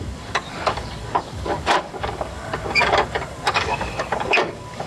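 Irregular clicks, taps and small knocks of a hand working at the driver's seat and rubber floor mat in the cab of an old Suzuki Carry van. About a dozen sharp clicks, unevenly spaced, with no engine running.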